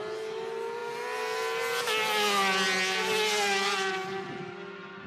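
Racing motorcycle passing at speed with its engine revving high. The engine note grows louder, drops in pitch as it goes by about two seconds in, stays loudest for a second or so, then fades away.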